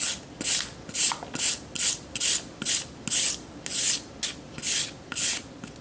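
Raw carrot being shredded on a handheld julienne grater: a regular run of scraping strokes, about two a second, that stops near the end.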